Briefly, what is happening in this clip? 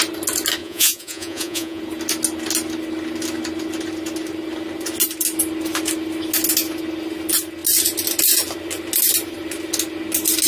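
Metal clinks and taps of bicycle crank parts and hand wrenches being handled and set down on a tile floor, irregular throughout, over a steady low hum.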